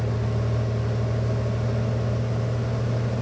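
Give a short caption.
A 2007 New Flyer D40LFR transit bus's Cummins ISL diesel engine runs with a steady drone at an even cruising speed, heard from inside the passenger cabin. Tyre and road noise sits under it, with no marked revving or gear change.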